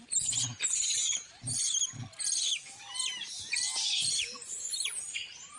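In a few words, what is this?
monkey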